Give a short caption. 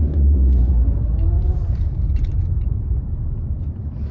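A manual-transmission car's engine heard from inside the cabin.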